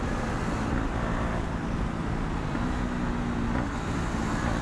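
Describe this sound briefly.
KTM Duke 390 single-cylinder engine under a hard ride, revving up and shifting up through the gears several times, with steadier stretches between the pulls.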